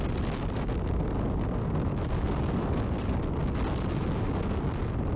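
A vehicle travelling along a rough dirt road, with wind rushing over the microphone in a loud, steady rumble.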